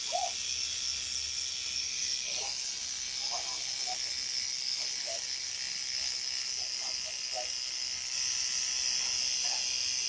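Tattoo machine buzzing steadily as it works on skin.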